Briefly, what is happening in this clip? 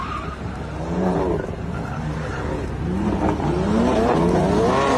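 A car engine revving up and falling back over and over as the car drifts in circles on wet pavement, heard from some distance.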